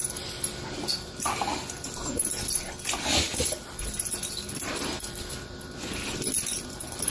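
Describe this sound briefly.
A cane corso and a puppy play-fighting, mouth to mouth.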